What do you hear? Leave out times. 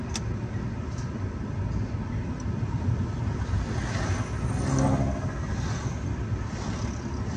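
Steady engine and road noise heard from inside a moving car.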